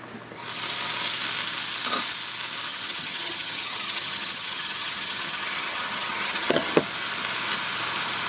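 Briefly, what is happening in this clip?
Pork and onions sizzling in sauce in a frying pan while a plastic spatula stirs them, with scattered clicks and scrapes of the spatula against the pan.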